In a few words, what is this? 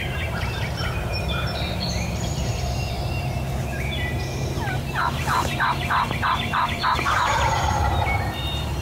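turkey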